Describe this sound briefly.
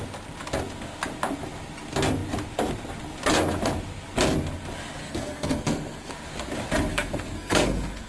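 Irregular clicks, knocks and scrapes of hands fitting a clip and panel into place on a desktop PC case.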